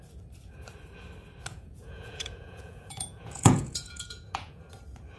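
Small metallic clicks and clinks from a small flathead screwdriver backing the brass jets out of a Honda EU2000i carburetor, with a cluster of sharper clicks near the end, the loudest about three and a half seconds in.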